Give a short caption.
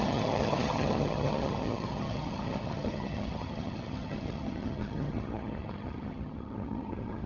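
CSX freight train of tank cars rolling past on the rails.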